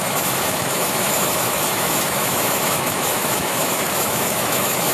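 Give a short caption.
Heavy rain pouring steadily onto a concrete yard and dense leaves: an even, unbroken hiss with no let-up.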